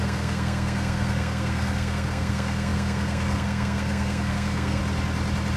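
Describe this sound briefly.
Wheel loader's engine idling steadily.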